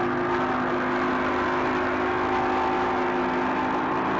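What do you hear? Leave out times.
Mercury 150 outboard motor driving a bass boat.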